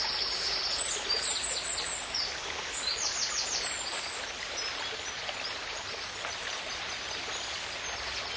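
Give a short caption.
Steady rush of flowing river water.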